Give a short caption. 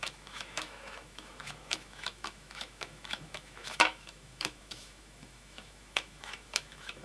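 Playing cards dealt one at a time onto a tabletop into three piles: a run of light, irregular card snaps and taps.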